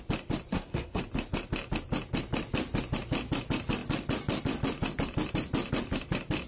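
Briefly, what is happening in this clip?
Hammer tapping a Sony Cyber-shot camera's front panel wrapped in a cloth towel.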